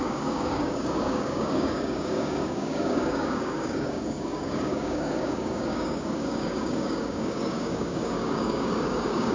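Small handheld torch flame running with a steady hiss as it is passed over wet acrylic pouring paint, heating the surface to bring silicone cells up.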